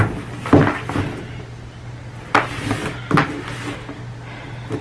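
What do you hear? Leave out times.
Cardboard product box being handled and opened on a table: four sharp knocks and thuds with scraping and rustling of cardboard in between.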